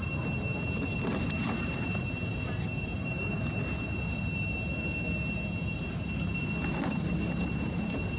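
Steady high-pitched drone of cicadas, unbroken throughout, over a low rumble, with a few short clicks or knocks.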